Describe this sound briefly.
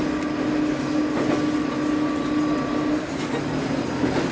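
Interior sound of a diesel railcar running along the line: a steady engine drone and rumble with occasional wheel clacks over rail joints.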